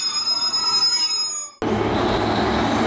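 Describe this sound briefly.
A passenger train running on the line, a steady rumble of wheels on rail.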